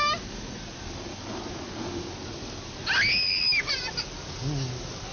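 Automatic car wash water jets drumming on the car body, heard from inside the cabin as a steady rain-like hiss. A child cries out briefly near the start, and a loud, high-pitched wail follows about two and a half seconds in.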